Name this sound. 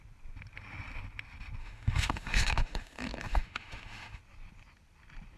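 footsteps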